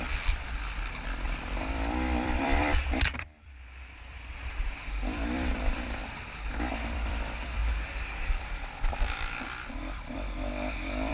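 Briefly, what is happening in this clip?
KTM 300 two-stroke dirt bike engine revving up and down over and over as it is ridden hard, with heavy low rumble of wind on the camera microphone.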